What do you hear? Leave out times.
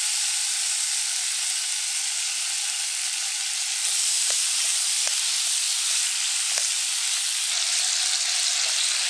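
Bacon sizzling loudly and steadily in a hot pan.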